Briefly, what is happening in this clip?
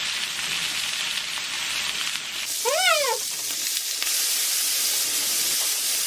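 Pork sizzling steadily in a frying pan as it grills.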